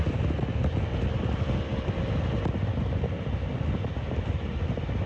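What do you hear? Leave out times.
Bajaj Dominar 400's single-cylinder engine running steadily at highway cruising speed, around 130 km/h, with wind rushing past.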